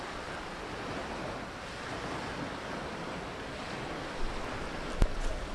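Sea waves washing on the shore, a steady hiss. From about four seconds in, wind gusts buffet the microphone with a low rumble, and there is one sharp knock a little before the end.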